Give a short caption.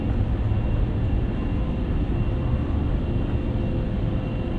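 Steady low hum of city background noise, a rumble with a faint high steady tone running through it.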